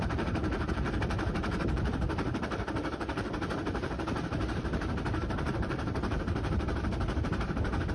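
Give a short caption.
Narrow-gauge steam locomotive working along the line, heard from the footplate: a fast, steady run of exhaust beats with the running noise of the engine under way.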